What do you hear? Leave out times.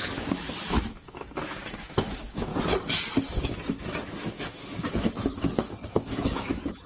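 Cardboard scraping and rustling, with many small knocks, as a boxed power tool is handled, slid out of a shipping carton and its box opened.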